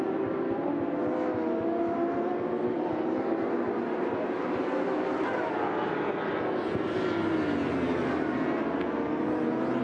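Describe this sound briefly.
Endurance racing motorcycles at speed on track, engines revving high with pitch climbing and dropping repeatedly through gear changes as bikes pass one after another.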